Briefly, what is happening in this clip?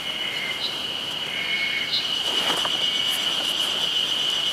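A steady high insect trill.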